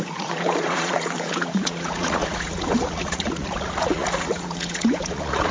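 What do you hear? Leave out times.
Double-bladed paddles of a tandem kayak dipping into and pulling through calm lake water, with irregular splashes and drips from the blades.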